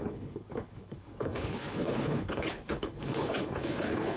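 Cardboard doll box being handled and turned by its carry handle: faint rustling and scraping of the cardboard, with a few sharp clicks in the middle.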